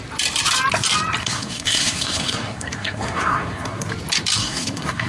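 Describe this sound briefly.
Raw chicken feet being washed by hand in a stainless steel basin of water, with wet handling noise and a number of sharp clinks as feet and hands hit the metal bowls.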